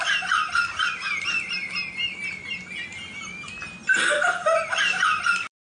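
A woman's high-pitched, wavering squeal with bursts of laughter, breaking off suddenly near the end.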